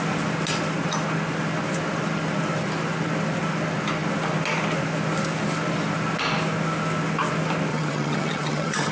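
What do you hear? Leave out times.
Hand tools working on a motorcycle's front-fork triple clamp.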